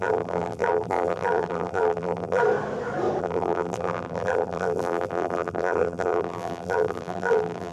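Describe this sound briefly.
Many shelter dogs barking at once in a kennel block, a dense and unbroken run of overlapping barks.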